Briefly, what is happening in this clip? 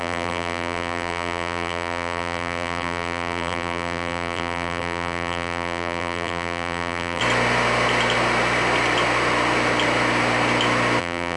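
Engine lathe running with a reamer cutting inside the bore of a spinning metal workpiece: a steady machine hum mixed with a hissing cutting noise.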